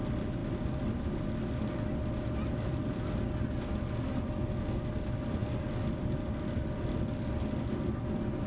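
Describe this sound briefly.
SeaBus passenger catamaran underway, its diesel engines running steadily: a loud low drone with a few steady hum tones above it.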